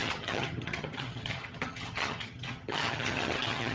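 A popcorn snack bag being handled and opened, its crinkling making a run of irregular sharp crackles over a low steady hum.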